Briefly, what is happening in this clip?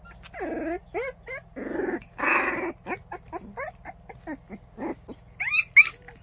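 Young white baekgu puppies whimpering in short, high cries while one is turned over in a hand.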